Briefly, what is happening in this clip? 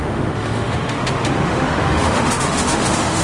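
A small brush scrubbing a suede boot coated with cleaning gel.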